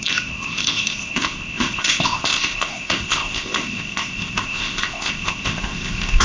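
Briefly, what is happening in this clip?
Close-miked eating: fingers squishing rice and curry and soft wet chewing.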